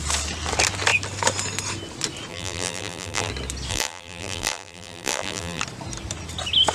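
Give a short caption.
Rustling and handling noise with short high chirps scattered throughout, broken by sharp knocks.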